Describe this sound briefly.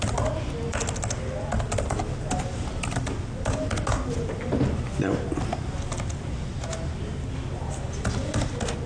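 Typing on a computer keyboard, picked up by a distant room microphone: irregular key clicks with a few louder strokes.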